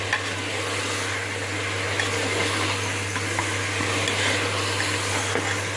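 Mutton and onions sizzling in hot oil in a pressure cooker while a steel spoon stirs them, with a few sharp clinks of the spoon against the pot. A steady low hum runs underneath.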